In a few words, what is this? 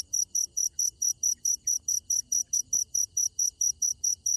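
cricket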